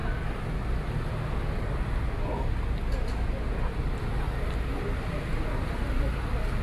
鼓山區惠安里, Kaohsiung City - The river yacht
The river yacht, Traffic Sound
Sony PCM D50+ Soundman OKM II
Kaohsiung City, Taiwan, 21 May 2014